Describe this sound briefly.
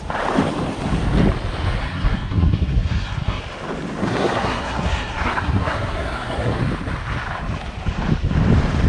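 Wind buffeting the microphone during a downhill ski run, with a steady low rumble.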